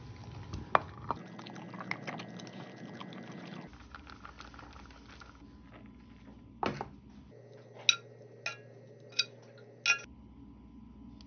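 Kitchen utensils and dishes clattering: scattered light clicks and taps, a loud clack about six and a half seconds in, then four sharp metallic clanks, each with a brief ring.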